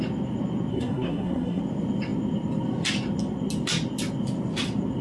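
Plastic packaging crinkling and clothing fabric rustling as a new sleeveless vest is pulled out and unfolded, with several short crinkles in the second half over a faint steady room hum.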